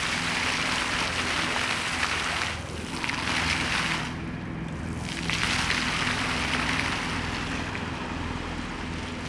Skwer 1 Dywizji Pancernej WP, Warszawa, Pologne - Multimedialne Park Fontann (c)
Multimedialne Park Fontann (c), Warszawa
Poland, 17 August